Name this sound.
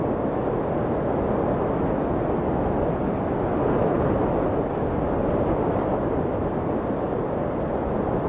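wind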